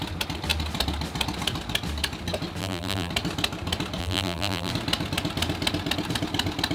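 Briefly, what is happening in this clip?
1959 Harley-Davidson Panshovel V-twin running at idle with a rapid, slightly uneven firing beat, just started from cold.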